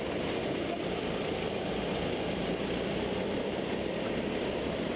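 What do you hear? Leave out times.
Go-kart engine running under way, heard from on board the kart. Its pitch rises and falls as the kart speeds up and slows.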